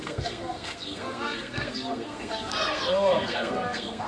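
Several children's high voices shouting and calling over one another on a football pitch, getting louder and busier in the second half.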